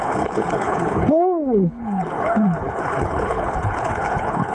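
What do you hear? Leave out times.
Steady underwater hum and hiss picked up by a submerged camera. A few short, muffled vocal squeals from a snorkeler through the snorkel break in.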